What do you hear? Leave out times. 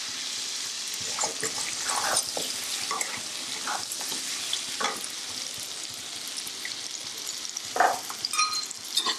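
Jackfruit seeds and spices frying in hot oil in a wok, sizzling steadily, while a metal spatula scrapes and clinks against the pan as they are stirred.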